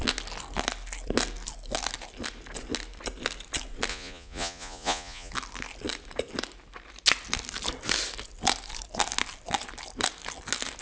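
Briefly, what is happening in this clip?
Close-miked chewing of a mouthful of raw, uncooked basmati rice.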